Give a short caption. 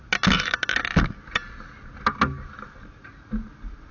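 Knocks, bumps and rubbing on a body-worn action camera's built-in microphone as the wearer moves about, over a steady background hum, with faint voices now and then.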